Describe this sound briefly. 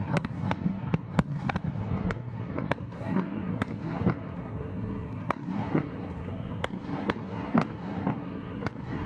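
Fireworks finale.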